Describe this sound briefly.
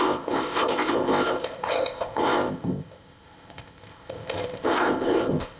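Small bow saw cutting a keyhole shape out of a wooden box front in quick back-and-forth strokes.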